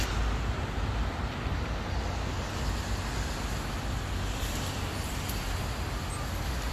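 Steady low rumble of outdoor city background noise, typical of distant road traffic, with a few faint ticks.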